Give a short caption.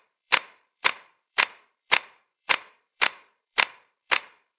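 Regular ticking.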